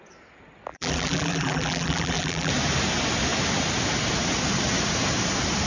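A few faint high chirps, then about a second in an abrupt cut to the loud, steady rush of fast-flowing mountain water.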